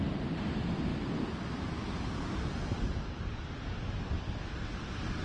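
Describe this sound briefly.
Ocean surf breaking and washing up a beach, with wind buffeting the microphone in heavy low rumbles.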